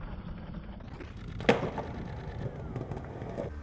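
Skateboard clip audio: a skateboard on concrete, dull and muffled for the first second as the footage runs in ramped slow motion. Then one sharp, loud crack of the board comes just under two seconds in.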